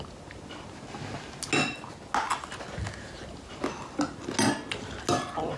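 Metal spoon clinking against a ceramic soup bowl: four sharp clinks with a short ring, spread from about one and a half to five and a half seconds in.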